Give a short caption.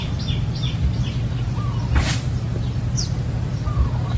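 Birds calling.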